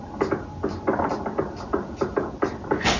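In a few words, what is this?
fireworks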